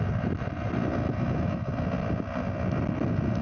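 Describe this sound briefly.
Yamaha RX135's two-stroke single-cylinder engine running steadily under way while cruising, fitted with an exhaust chosen for its sound. Wind rumbles on the microphone.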